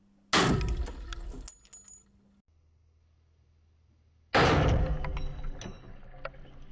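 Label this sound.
rifle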